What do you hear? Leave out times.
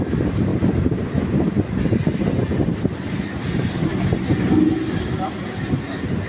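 Rumble and rapid clatter of train wheels on rail as an electric multiple-unit local train passes close alongside a moving train, heard through an open coach door with air rushing past.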